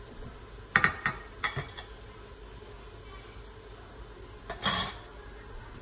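Oil sizzling steadily in a pressure cooker where golden-brown fried onions and whole spices are being fried. A few sharp clicks and clinks come about half a second in, and a louder one about four and a half seconds in.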